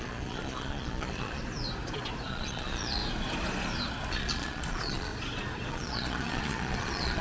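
A bird gives short, high, falling chirps, repeated about once a second, over a steady low hum of street noise.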